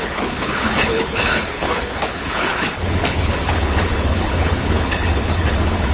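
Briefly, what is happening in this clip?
A train rolling past on the rails: wheels clicking over rail joints, with wheel squeal.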